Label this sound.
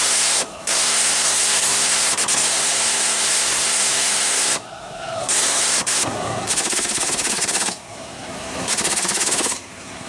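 machine gun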